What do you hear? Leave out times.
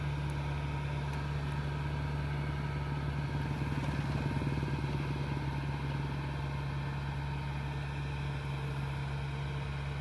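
Kubota DC70 combine harvester's diesel engine running steadily under load as the tracked machine climbs out of a muddy paddy up a bank.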